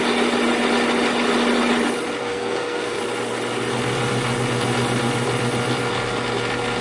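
Metal lathe running, turning down a bar of 12L14 free-machining steel on a roughing pass: a steady machine hum whose tone changes and becomes slightly quieter about two seconds in.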